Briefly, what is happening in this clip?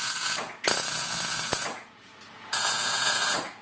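Electric arc welding on steel plate.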